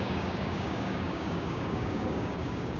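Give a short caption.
An airplane flying low overhead.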